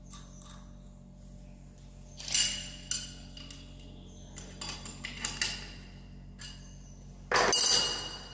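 Steel wrench clinking against a steel anchor bolt and nut set in a wall while the nut is worked loose: a few sharp metallic clinks that ring briefly, the loudest clank about seven and a half seconds in.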